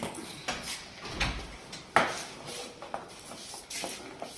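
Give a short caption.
A plastic bag rustling and crinkling with scattered sharp clicks as a German shepherd pushes its nose into it.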